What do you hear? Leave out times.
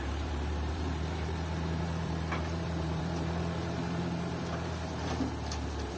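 Toyota Dyna dump truck engine idling.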